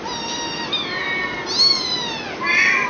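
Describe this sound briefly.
Kittens meowing: short, high-pitched meows that rise and fall.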